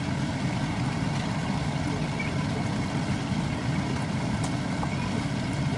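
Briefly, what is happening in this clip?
Sliced shallots frying in a pot of bubbling oil on an induction cooktop, a steady low rumbling hiss.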